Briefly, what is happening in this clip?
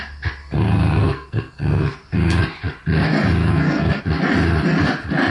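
Two Shiba Inus, an adult and a puppy, play-growling while tugging a rope toy.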